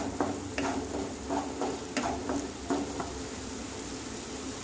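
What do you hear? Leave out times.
Wooden spatula stirring and scraping thick kharkol leaf paste around a nonstick kadai, over a steady low sizzle as the paste fries and its water cooks off.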